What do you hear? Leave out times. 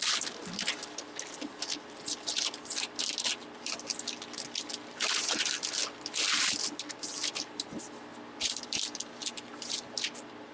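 Plastic bag crinkling and rustling in irregular bursts as a bagged jersey is handled and opened, with cardboard box handling and several sharp knocks.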